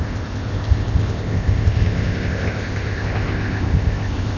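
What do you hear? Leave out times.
A car passing close by.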